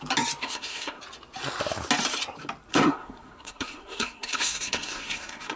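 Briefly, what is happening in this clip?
Rice vermicelli being slurped fast in noisy rushes, with chopsticks clicking and scraping on metal platters.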